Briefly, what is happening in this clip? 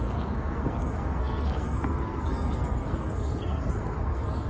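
Woodland ambience: birds chirping in many short repeated calls over a low steady rumble, with a few light footsteps on a paved trail.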